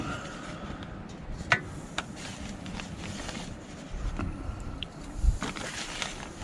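Hands rustling in a plastic zipper bag of flour-dredged fish fillets, with a few sharp clinks of the metal fry basket against the fryer pot, the loudest about one and a half seconds in.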